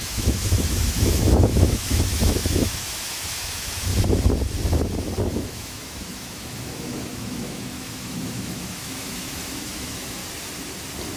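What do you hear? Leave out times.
Wind buffeting the camera microphone.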